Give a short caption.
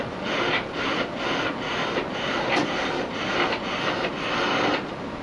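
Somfy motorised venetian blinds tilting their slats open and closed.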